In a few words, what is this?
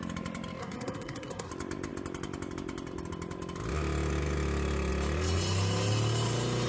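power tool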